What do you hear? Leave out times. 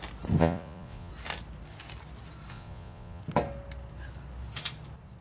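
Metal clinks and knocks as a wheel is hung on wheel-spacer studs and lug nuts are handled and threaded on by hand.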